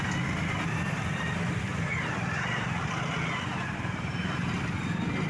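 Vehicle engines idling in stopped traffic, with a bus engine running close by as a steady low hum.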